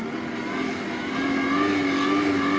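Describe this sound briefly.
Steady mechanical drone from a motor or blower.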